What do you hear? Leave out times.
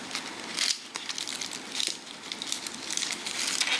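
A thin clear plastic wrapper around a wristwatch crinkling and crackling as it is handled and its foam cushion pads are pulled off. The crackling is irregular.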